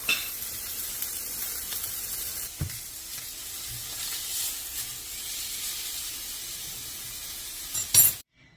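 Steak searing in a hot frying pan, sizzling steadily. Near the end a short sharp clatter, after which the sound cuts off to near silence.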